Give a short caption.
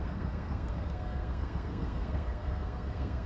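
Harley-Davidson Dyna's Twin Cam 88 V-twin idling with a loud, steady, deep rumble, with some wind on the microphone.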